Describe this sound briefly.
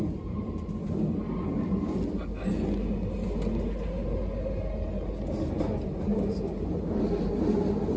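Steady low rumble of a moving commuter train heard from inside a crowded carriage, with passengers' voices mixed in.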